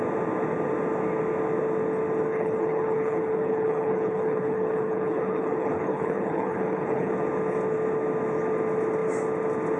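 Cabin noise inside an Airbus A319 in flight: the steady rush of the engines and airflow, with a constant droning tone on top.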